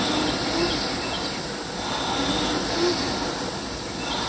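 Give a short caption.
Concept2 air rowing machine in steady use.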